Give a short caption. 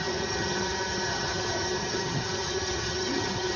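Grinding machine's abrasive wheel grinding a steel shaft, a steady hissing whine over the machine's hum.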